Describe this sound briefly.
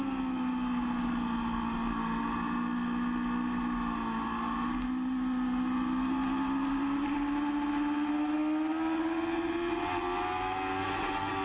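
2005 Yamaha R6's 600 cc inline-four running hard on track.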